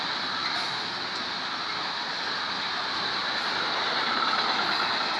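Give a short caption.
Intermodal freight train loaded with lorry trailers passing at speed.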